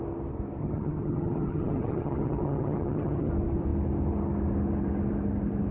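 Steady engine hum over a low rumble, its main tone shifting lower about halfway through.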